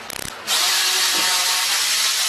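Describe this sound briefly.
A power tool running with a steady hiss over a few steady tones.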